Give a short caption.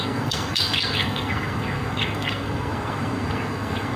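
White budgie cracking and husking millet seeds from a millet spray: scattered short, sharp clicks in irregular clusters, with soft chirps at times. A steady low hum lies underneath.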